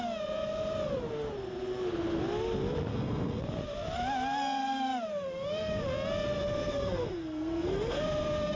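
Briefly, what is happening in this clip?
Eachine X220 racing quadcopter's brushless motors and propellers whining, heard from its onboard camera.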